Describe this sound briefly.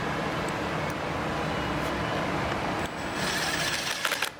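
Makita 18V cordless impact driver with a socket, driving in and tightening the handlebar clamp bolts on a motorcycle.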